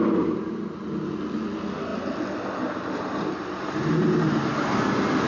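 Ford F-150 Raptor pickup truck's engine running as the truck drives up and pulls in. It is loudest right at the start, eases off, then swells again about three and a half seconds in.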